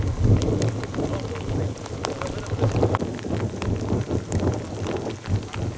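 Steady outdoor noise: a low rumble with many small irregular clicks and ticks scattered through it.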